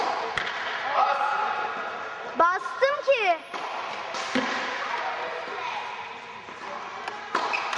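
Tennis ball struck by a racket in a large indoor tennis hall: sharp hits about every two seconds. A quick run of high squeaks comes about three seconds in.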